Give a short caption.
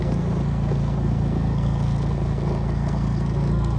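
Motorcycle engine running steadily, heard from the rider's seat on a gravel road.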